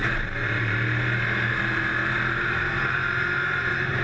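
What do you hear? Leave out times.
Race car engine heard from inside the cockpit, running hard at racing speed, its note rising and falling gently through the turns of the oval.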